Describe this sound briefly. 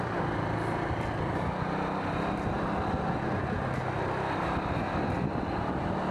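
Motorcycle riding slowly along a street: its engine running under a steady loud rush of wind on the camera microphone, with a rapid uneven rumble underneath.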